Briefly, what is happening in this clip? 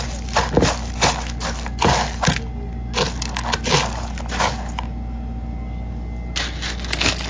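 Crushed barbecue potato chips crunching and crackling as a chicken strip is pressed and turned in them with metal tongs.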